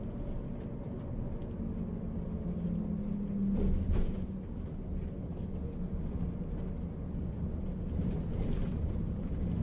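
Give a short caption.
Bus engine running steadily at cruising speed with road noise, heard from inside the cabin.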